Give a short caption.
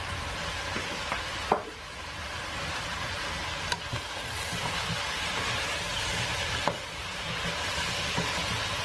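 Sweet potato and leek chunks sizzling in a stainless steel pot while being stirred with a wooden spoon, with a steady hiss throughout and four sharp knocks of the spoon against the pot.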